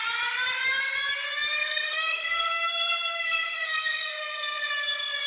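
Loud emergency-alert siren: one unbroken tone that slowly rises in pitch for about three and a half seconds, then sinks back down.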